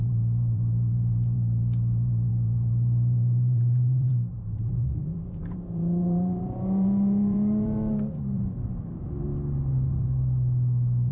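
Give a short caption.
Infiniti G35's 3.5-litre V6 droning steadily, heard from inside the cabin while cruising.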